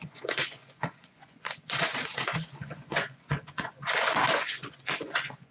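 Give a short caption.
Hands opening a cardboard hobby box of hockey cards and tearing open the card packs inside.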